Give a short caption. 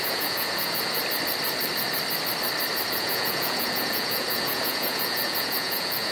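Steady insect chorus: a continuous high buzz with a fast, evenly pulsing trill above it, and a few faint short chirps.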